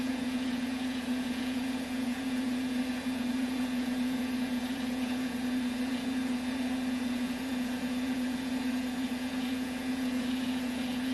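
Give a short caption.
Data General MV/3200 minicomputer running with a steady hum.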